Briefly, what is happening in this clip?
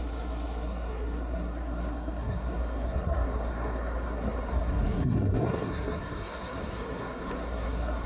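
A fire service vehicle's engine idling steadily.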